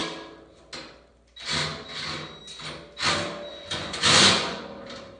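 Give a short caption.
Irregular clunks and scrapes of a fuel tank being worked against its metal mounting brackets as rubber pads are fitted between them.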